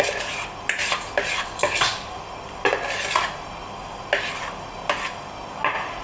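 A spoon knocking and scraping inside a plastic mixing bowl as cake batter is scraped out into a baking pan. About a dozen short, irregular clicks, coming more sparsely in the second half.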